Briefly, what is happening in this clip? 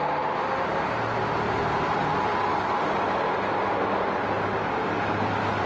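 JR Kyushu diesel railcar train (KiHa 200 'Nanohana' and KiHa 220 cars) pulling out and rolling past under power, its diesel engines running and its wheels on the rails.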